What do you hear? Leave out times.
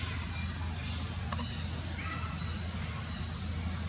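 Insects droning steadily in a high pitch over a low, even hum.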